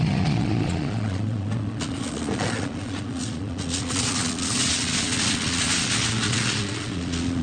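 Heavy-duty aluminium foil being pulled off the roll and handled, a crinkling rustle through the middle of the clip, over a steady low hum.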